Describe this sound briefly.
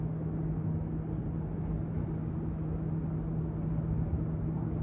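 Steady electrical hum of a Hankyu electric train standing at a station platform.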